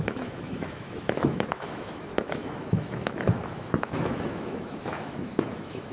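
Vanitha green pyro torch fireworks burning with a steady hiss, with irregular sharp crackling pops, a few each second.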